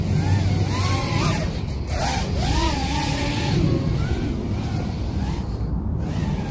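KingKong/LDARC 110GT micro racing quadcopter's brushless motors and propellers whining in flight, the pitch swinging up and down as the throttle changes.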